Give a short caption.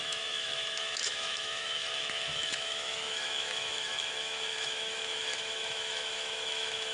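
K'nex ball lift running: a steady motor-and-gear whine from the plastic mechanism, with a few sharp plastic clacks of balls knocking against the track and lift.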